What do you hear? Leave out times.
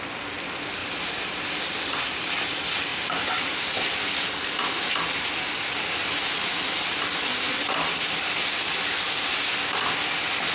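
A wooden spatula stirring a thick, sizzling mixture of grated coconut and dark cane sugar in an aluminium pan, with steady scraping and a few sharp knocks of the spatula against the pan. The mixture is being stirred over the heat until it thickens.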